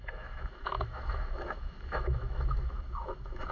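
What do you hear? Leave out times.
Water sloshing and splashing in irregular bursts over a low rumble.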